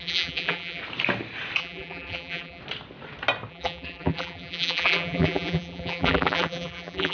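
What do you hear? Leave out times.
Close-up eating sounds of a person eating paratha with soybean curry by hand: the flatbread torn and chewed, heard as a string of short crunches, clicks and mouth noises.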